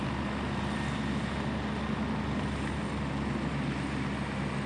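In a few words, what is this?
helicopter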